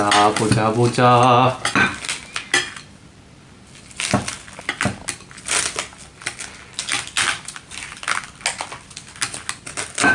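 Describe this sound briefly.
China dishes clinking and knocking: a bowl on a saucer is handled and uncovered, giving a scatter of light clicks.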